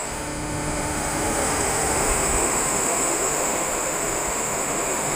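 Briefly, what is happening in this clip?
Swollen, fast-flowing river in flood.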